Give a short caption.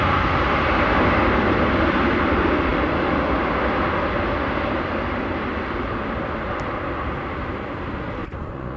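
Boeing 737 MAX 8's CFM LEAP-1B turbofan engines at high thrust as the airliner rolls away down the runway.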